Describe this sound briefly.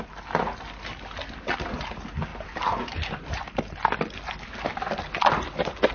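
A group of pit bulls and wolfdogs crunching dry kibble off a wooden plank floor: many quick, irregular crunches and clicks overlapping without a break.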